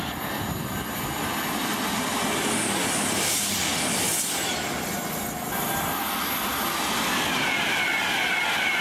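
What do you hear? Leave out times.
Passing trains in several cut-together clips: Virgin Class 390 Pendolino electric trains running past, wheels rumbling and clattering over the rails.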